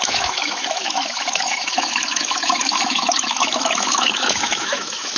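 Shallow stream water running steadily over rocks close to the microphone.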